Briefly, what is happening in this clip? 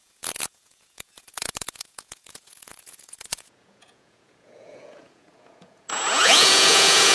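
Clicks and knocks as staples and slats are worked off a wooden crate.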